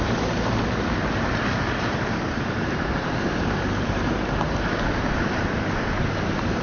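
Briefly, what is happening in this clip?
British Army Land Rover Defender diesel engines running steadily as a convoy drives past on a gravel track, mixed with tyre noise and some wind noise on the microphone.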